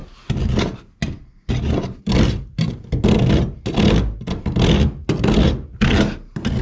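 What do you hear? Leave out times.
Hand-held pocket plane rasp scraping back and forth over a raised plastic-welded patch on a kayak hull, shaving the bumped-out plastic down.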